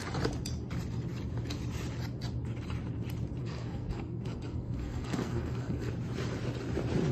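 Rustling of backpack fabric as the bag and a small attached pouch are handled, with a few light, sharp clicks from the pouch's clips. A faint steady low hum lies underneath.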